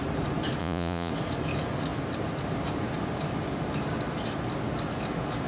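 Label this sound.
convection oven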